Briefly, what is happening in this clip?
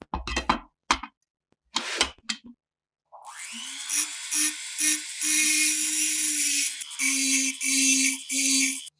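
Workshop handling of metal parts: scattered sharp clicks and knocks.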